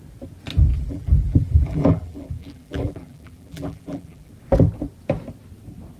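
Thick glue-and-borax slime being stirred and squished in a plastic bowl with a spatula and by hand: soft squelching with several sharp clicks and knocks, the loudest a little over one and a half seconds in and another about four and a half seconds in.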